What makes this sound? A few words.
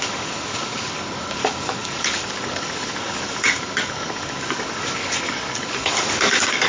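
handling noise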